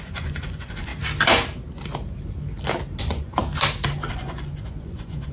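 Handling sounds of a vinyl decal being applied with a masking-tape transfer carrier: a few short, sharp scratches, the loudest nearly one and a half seconds in and another about three and a half seconds in, with quiet between.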